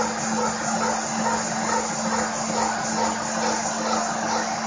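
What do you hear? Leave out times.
Small DIY CNC router milling a copper-clad circuit board: the rotary-tool spindle runs at high speed with a steady high whine while its bit cuts isolation tracks, over a steady low hum and a fast, even pulsing rasp.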